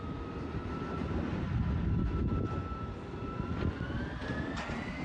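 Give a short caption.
Isuzu garbage truck's diesel engine running with a high whine that climbs in pitch.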